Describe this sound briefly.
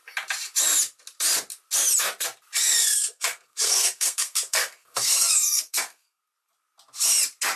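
Wooden folding-table parts and metal hinge hardware being handled and fitted, with many sharp knocks and clicks. Later comes a quick run of short whirring bursts from a cordless drill driving screws.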